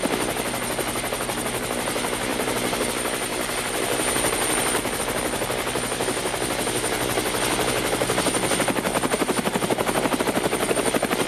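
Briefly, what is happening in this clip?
Helicopter running.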